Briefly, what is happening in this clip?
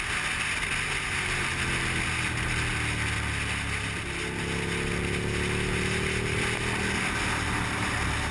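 Motorcycle engine running under heavy wind rush on the microphone, its pitch climbing several times as it accelerates and dropping back between the pulls.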